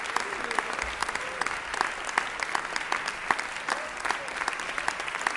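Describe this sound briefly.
Audience applauding, a dense patter of many hands clapping, with a few sharper individual claps standing out.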